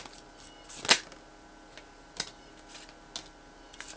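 Tarot cards being handled: a handful of separate sharp card clicks, the loudest about a second in, as a card is drawn from the deck and laid down on the table.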